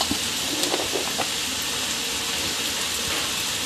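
Noodles and vegetables sizzling gently in hot oil in an iron wok: a steady hiss, with a few faint crackles in the first second and a half.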